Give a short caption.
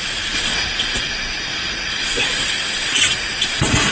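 A string of sharp clicks from a long-reach lighter's igniter, over a faint steady hiss.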